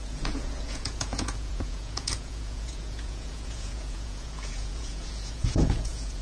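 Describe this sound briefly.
Sparse small clicks and taps of a screwdriver and hard plastic headset parts being handled as a HyperX Cloud Alpha headband joint is unscrewed, over a steady low hum.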